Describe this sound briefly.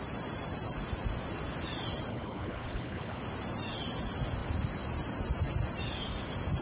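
Steady chorus of summer insects: a continuous high shrill trill at two pitches.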